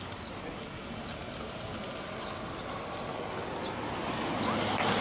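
A baseball thrown in a game of catch smacks into a leather glove once, a single sharp pop about five seconds in, over a steady outdoor background hiss.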